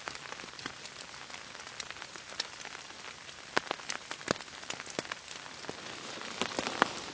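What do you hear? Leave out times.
Steady rain falling, with many single drops ticking sharply and irregularly over the even hiss of the downpour.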